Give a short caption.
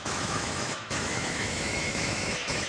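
Cordless impact wrench with a 15 mm socket running in a continuous rattle, tightening an exhaust pipe clamp bolt.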